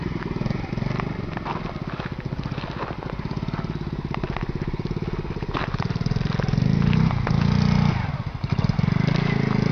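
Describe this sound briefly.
Honda Monkey 50 minibike's small four-stroke single-cylinder engine revving up and falling back again and again as it is ridden off-road over dirt mounds, with louder surges at several points.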